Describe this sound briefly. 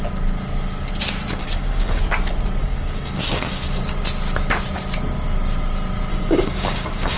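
Pages of a thick softcover book being turned and flipped by hand: repeated short paper rustles and flutters, over a faint steady hum.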